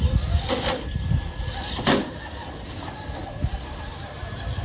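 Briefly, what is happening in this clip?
Traxxas TRX-4 Sport RC crawler's electric motor and drivetrain whining steadily as the truck crawls up a wooden plank ramp.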